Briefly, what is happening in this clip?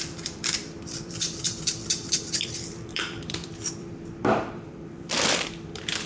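Kitchen handling sounds.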